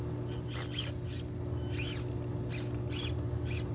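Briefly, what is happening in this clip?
Axial SCX24 1/24-scale RC crawler climbing over rocks and logs: its small electric motor, gears and steering servo whine in short bursts, with many light clicks and scrapes from its tyres and chassis on stone, over a steady low hum.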